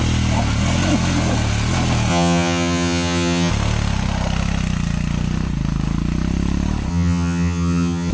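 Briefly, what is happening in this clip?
Motorcycle engine running under way.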